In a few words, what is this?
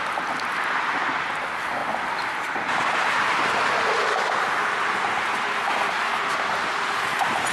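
traffic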